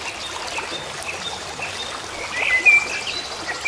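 A bird chirps in the background, a few short gliding calls, the clearest about two and a half seconds in and again near the end, over a steady faint hiss.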